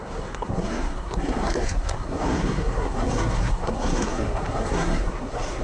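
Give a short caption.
A person wading through shallow marsh water in waders, with water sloshing and splashing around the legs and wind buffeting the microphone in a steady low rumble.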